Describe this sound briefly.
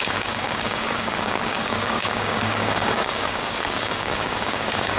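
Steady rain pattering on a tent roof.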